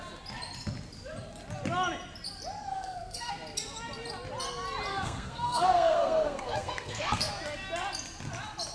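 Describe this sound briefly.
Basketball game sounds in a large gym.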